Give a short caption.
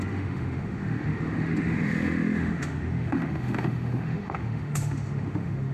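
Training axes and round shields knocking together in a sparring bout.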